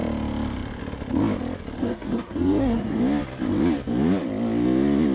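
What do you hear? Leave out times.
Enduro dirt bike engine, heard from on the bike, revving up and down over and over as it is ridden over rough ground.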